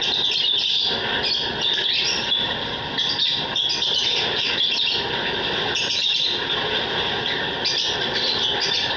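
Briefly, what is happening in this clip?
Aviary of lovebirds and other small cage birds chattering: a dense, continuous mix of many overlapping high-pitched chirps and squawks.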